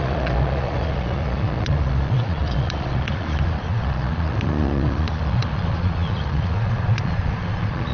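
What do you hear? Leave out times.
Bombardier Dash 8 Q400's two PW150A turboprops and six-bladed propellers droning as the airliner rolls down the runway on departure.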